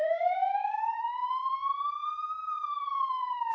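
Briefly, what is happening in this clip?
Emergency vehicle siren sounding in wail mode.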